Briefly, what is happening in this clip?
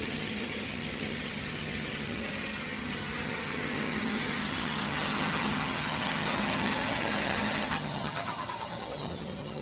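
Turbocharged diesel pulling tractor making a pull.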